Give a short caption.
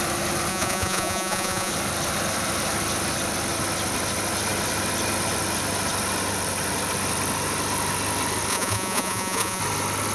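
Old Gleaner self-propelled combine running steadily as it harvests oats: its engine and the threshing machinery turning at a constant pace.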